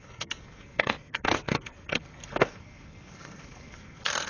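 Metal hand tools clicking and knocking against a Series 1 Land Rover steering box as it is dismantled: a quick run of sharp clinks in the first three seconds, then a short scrape near the end.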